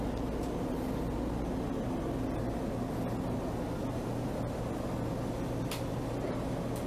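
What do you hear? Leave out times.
Steady low mechanical hum of the motorhome's running machinery, heard from inside the coach.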